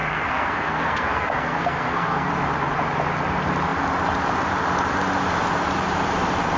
Levee Floodgate, Valley Park, Missouri, USA - Floodgate
Recording from bridge of cars passing through floodgate of Valley Park Meramec Levee. Someone is mowing their lawn.